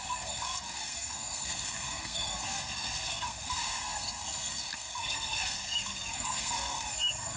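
Lioness scraping and pawing at dry earth and grass with her forepaws as she buries the stomach of a kill, with bird calls repeating in the background.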